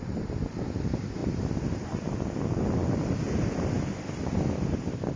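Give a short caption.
Surf breaking and washing up a sandy beach, with wind buffeting the microphone.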